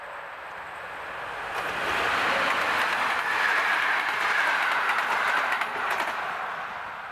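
A PKP Intercity EP07 electric locomotive and its passenger coaches passing at speed: the rush of wheels on the rails builds about one and a half seconds in, is loudest for a few seconds with clacks of the wheels over the rail joints, then fades as the train goes away.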